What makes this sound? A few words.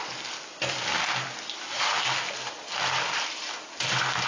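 cabbage mixing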